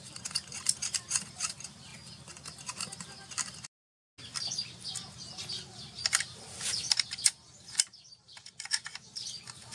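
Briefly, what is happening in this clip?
Many small metallic clicks and scrapes of a spanner working the bolts on a submersible water pump's housing clamp, over a steady low hum.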